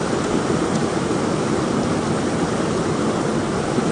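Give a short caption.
Steady outdoor rushing noise with no distinct events.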